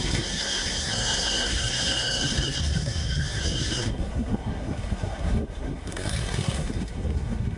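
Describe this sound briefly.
1968 Bombardier tracked snow plow moving off.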